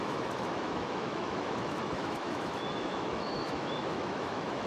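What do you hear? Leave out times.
Blue-and-white flycatcher singing short whistled phrases, faint under a loud steady rushing noise.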